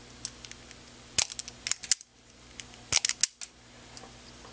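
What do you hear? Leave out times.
Wire strippers snapping shut as insulation is stripped from the ends of thin hookup wires: several sharp snaps in small clusters.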